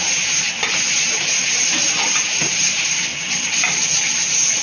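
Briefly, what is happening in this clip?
Pressure cooker venting.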